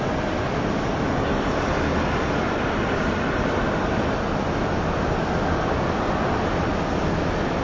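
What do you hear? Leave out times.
Boeing 777-300ER's twin GE90 turbofans running at low thrust as the airliner taxis slowly after landing, a steady, even jet whine and rush heard at a distance.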